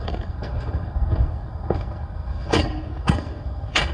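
A motorcycle seat being set onto a Honda Rebel 1100 and pressed into its mounts, with three sharp knocks in the second half as it seats against the frame.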